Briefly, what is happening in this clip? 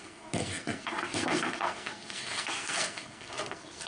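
Scissors snipping through a sheet of plain white paper in a quick, irregular run of short cuts.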